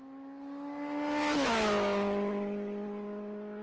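A vehicle passing by at speed: a steady engine note that drops in pitch as it goes past, with a rushing noise that swells to a peak and fades.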